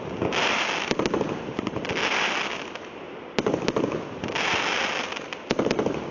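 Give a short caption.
A 96-shot, 1.2-inch fireworks cake firing one shot after another.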